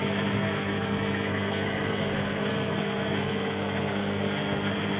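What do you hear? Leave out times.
Aquarium pump humming steadily over a constant hiss.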